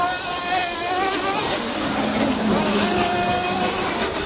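Several radio-controlled racing cars lapping the track, their motors whining and wavering up and down in pitch as they accelerate and brake.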